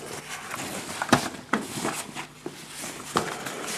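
Rustling and crinkling of a white protective wrapping sheet being handled and pulled off a mechanical keyboard, with a few light knocks and clicks.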